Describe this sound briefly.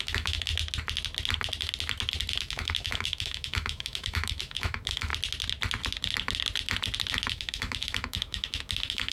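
Continuous fast typing on a Qwertykeys Neo80 tenkeyless mechanical keyboard with HMX Cloud linear switches and GMK Hennessy keycaps, built with no foam: a dense run of keystroke clacks.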